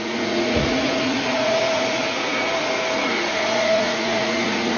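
Shark upright vacuum cleaner running over carpet: a steady motor hum with fixed tones over a hiss of suction. A brief low thump comes about a second in.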